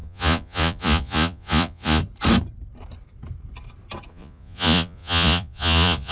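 Hand socket ratchet on an extension clicking in quick back-and-forth strokes, about four a second, as a small bolt is run in. After a short lull with faint ticks, three slower, longer strokes come near the end.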